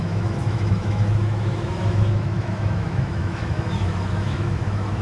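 Steady low hum of machinery, with a constant deep drone and a few fainter higher tones held throughout.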